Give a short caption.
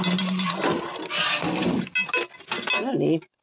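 A voice singing a slow tune in long held notes that step up and down, over irregular clinks and splashes of milk being hand-squirted into a metal bucket.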